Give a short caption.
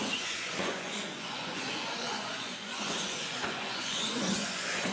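Two radio-controlled monster trucks launching and racing down a concrete track, their motors and tyres running hard. The sound starts suddenly at the launch and carries on with wavering high-pitched tones over a steady noise.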